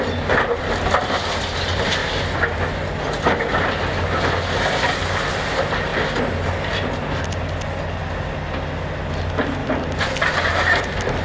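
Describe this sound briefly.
Hitachi Zaxis 450LC excavator's diesel engine running steadily under working load while its bucket breaks into brick and masonry walls, with frequent knocks and clatter of falling rubble.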